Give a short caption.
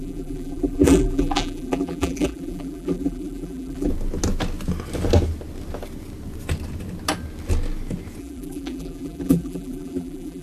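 Small metallic clicks and taps of a thin stainless-steel circlip tool working a steel circlip off a brass euro cylinder lock, scattered and irregular.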